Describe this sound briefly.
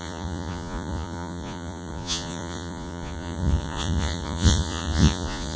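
Chewing a mouthful of cheeseburger over a steady low hum.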